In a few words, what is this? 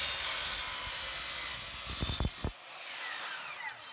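power saw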